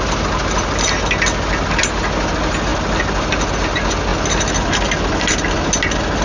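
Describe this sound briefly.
IMT 542 tractor's diesel engine idling steadily.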